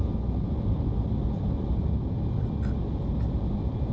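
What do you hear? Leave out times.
Steady cabin noise inside an Embraer E175 descending to land: a low rumble of airflow and its wing-mounted GE CF34 turbofans.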